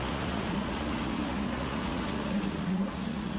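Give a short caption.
Supercharged BMW M54B30 3.0-litre straight-six heard from inside the race car's cabin, pulling hard with its pitch climbing, broken by two quick upshifts of the 8HP automatic.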